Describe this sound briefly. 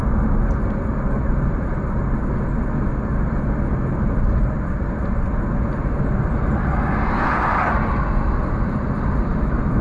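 Steady road and engine noise inside a moving car's cabin.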